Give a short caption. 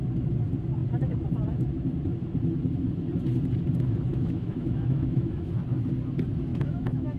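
Airliner cabin noise in flight.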